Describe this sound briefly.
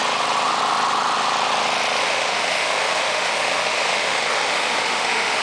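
3.5 hp Briggs & Stratton engine on a 1991 Murray 20-inch push mower running at a steady speed.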